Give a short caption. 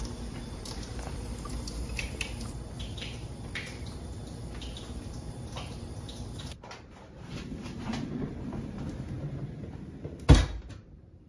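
Water running steadily from a kitchen tap into a sink, with scattered light clicks.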